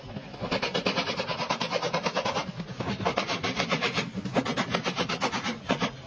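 Fast runs of hammer taps on a car's sheet-metal trunk-lid panel, many blows a second, broken by short pauses.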